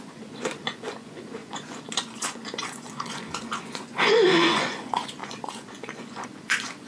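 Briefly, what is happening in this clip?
Close-miked chewing of crispy fried chicken wings: soft crunches and wet mouth clicks.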